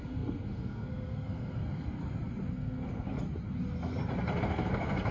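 Case CX350B excavator's six-cylinder diesel engine running with a steady low rumble as the boom and arm are worked; about three and a half seconds in it gets louder and harsher as the load comes on.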